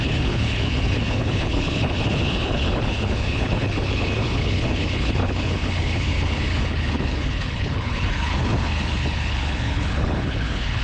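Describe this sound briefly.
A vehicle running steadily: a continuous low rumble with no break.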